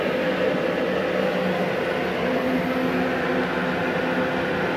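MIG-MAG 350N-GKR inverter MIG welding machine switched on and idling: its cooling fan running steadily with a steady electrical hum.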